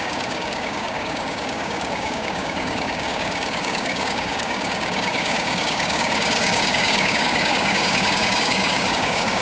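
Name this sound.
diesel locomotive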